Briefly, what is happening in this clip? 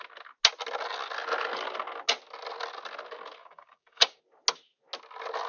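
Magnetic balls clicking as strips of them are laid and snapped onto a wall of magnetic balls: stretches of dense rapid clicking as the balls settle into place, broken by several sharp single clacks.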